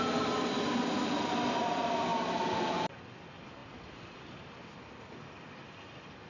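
Berlin S-Bahn class 481 electric train pulling into the platform, its motors whining in several tones that fall slowly in pitch as it slows to a stop. About three seconds in, the sound cuts off suddenly and gives way to the fainter, steady rumble of another S-Bahn train approaching in the distance.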